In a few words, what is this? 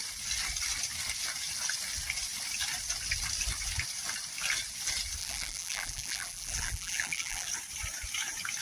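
water jet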